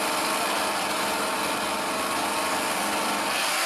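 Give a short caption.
Two drag-racing cars' engines running at the starting line, held steady while they stage.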